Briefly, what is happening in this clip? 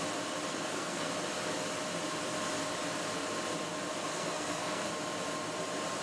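Northwood Machine 3-axis CNC stone machining center running under power as its tool head travels along the gantry: a loud, steady mechanical whir with a constant whine.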